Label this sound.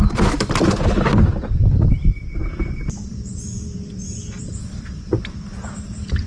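cooler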